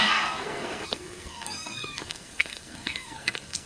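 Newborn kitten mewing several thin, high-pitched cries while being bottle-fed, the first the loudest and the rest faint. A few small clicks fall between the cries.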